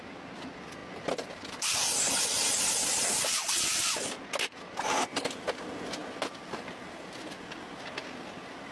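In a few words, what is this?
lathe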